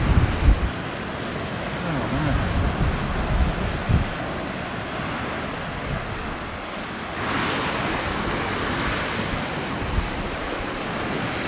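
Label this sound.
ocean waves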